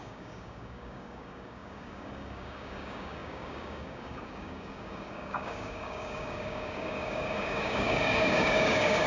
樂山, Shulin Dist., New Taipei City - Next to the railway
Next to the railway, traffic sound, The train runs through
Zoom H2n MS+XY